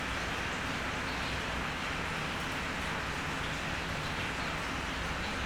Sound effects > Natural elements and explosions
250723 234255 PH Heavy to medium rain on small backyard and metallic roof
Heavy to medium rain on small backyard and metallic roof. Recorded in July 2025 with a Zoom H6essential (built-in XY microphones). Fade in/out applied in Audacity.
cement, drops